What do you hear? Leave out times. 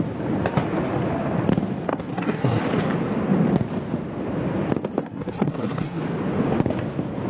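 Aerial fireworks display: a continuous run of shell bursts with bangs, crackle and hissing swells.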